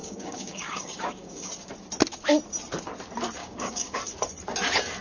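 A guide dog greeting people excitedly up close, with short whimpers among breathy sniffing noises, and scattered knocks and rustles as it pushes against the camera.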